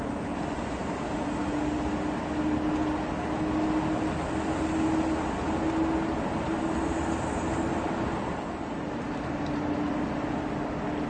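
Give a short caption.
Engine and road noise heard from inside a moving vehicle's cabin, steady throughout, with the engine note rising and falling as it drives.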